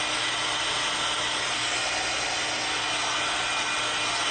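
Handheld heat gun blowing hot air, a steady whooshing fan noise with a faint motor hum.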